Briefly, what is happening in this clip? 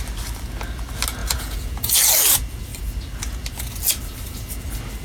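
A small piece of collage paper torn by hand.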